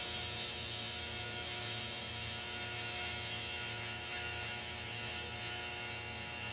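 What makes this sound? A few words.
motor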